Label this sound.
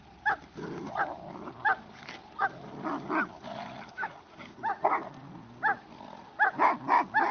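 dog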